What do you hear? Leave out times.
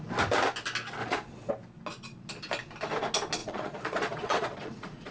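Hard plastic toy-blaster parts being handled and fitted together.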